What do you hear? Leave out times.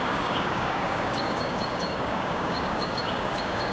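Small birds chirping over and over, short high notes, some in quick little runs, above a steady background rumble.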